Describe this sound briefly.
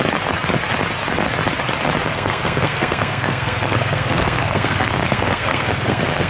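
Steady rain falling on forest leaves, an even hiss with scattered single drops.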